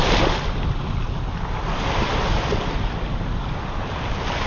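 Small waves washing in over the shallows, swelling three times about two seconds apart, with wind rumbling on the microphone.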